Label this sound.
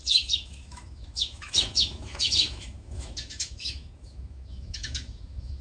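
sparrow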